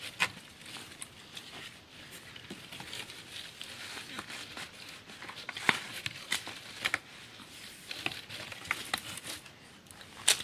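Small rustles and clicks of a hand handling and turning the pages of a children's picture book. Near the end, a louder, dense crinkling starts as a hand rummages through crinkle-cut shredded paper filler in a cardboard box.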